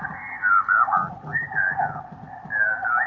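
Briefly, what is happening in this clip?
Single-sideband voice from the Yaesu FTdx5000MP HF receiver on its speaker, squeezed through a 1.5 kHz DSP width with positive shift, so it sounds thin, with its top cut off near 2 kHz and little bottom end.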